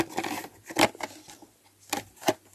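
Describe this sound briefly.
A Hot Wheels blister pack being handled and opened by hand: the clear plastic blister crinkles and crackles and the cardboard card tears, in irregular clicks and rustles.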